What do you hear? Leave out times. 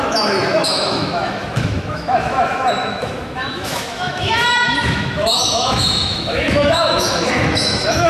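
Live basketball game in a gymnasium: a basketball dribbling and bouncing on the court amid indistinct shouting from players and spectators, echoing in the large hall.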